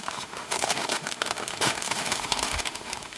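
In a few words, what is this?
crinkling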